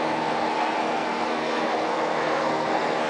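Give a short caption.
Single piston engine and propeller of a Piper Cherokee Six, a six-cylinder Lycoming, running steadily in flight, heard inside the cabin.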